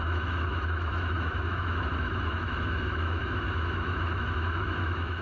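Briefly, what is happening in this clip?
Dirt Super Late Model race car's V8 engine running steadily at low speed, heard from inside the cockpit, with a strong deep low hum and no revving.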